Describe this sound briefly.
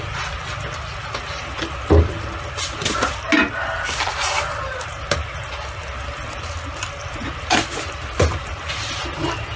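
Caramelised palm-sugar syrup with star anise, garlic and galangal bubbling and sizzling in an aluminium pot.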